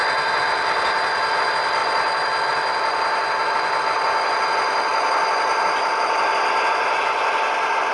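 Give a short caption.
HO-scale model diesel locomotives running on the layout.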